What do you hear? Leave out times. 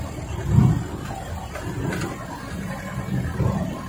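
Dump truck's engine running inside the cab as it drives slowly over a rough dirt track.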